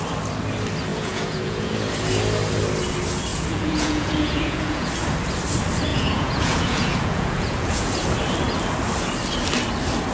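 A motor engine running steadily, with a low hum and a droning tone that fades about three and a half seconds in. Short hissy rustles come and go over it.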